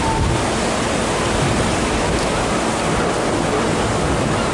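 Steady wind noise on the microphone, an even hiss, with a low buffeting gust about a third of half a second in.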